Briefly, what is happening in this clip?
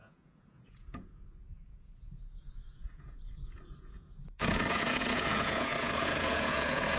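A few knocks.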